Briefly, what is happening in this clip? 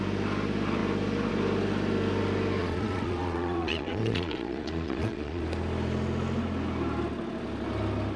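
Site dumper's diesel engine running steadily with a strong even note.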